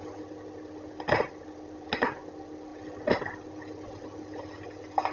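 A parcel wrapped in plastic and tape being handled on a desk: four sharp knocks and crinkles spread over a few seconds, the first three the loudest, over a steady low hum.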